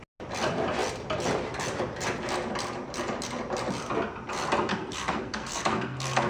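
Ratchet wrench clicking in quick repeated strokes, about three a second, as the engine mounting bolts on an old riding mower are undone.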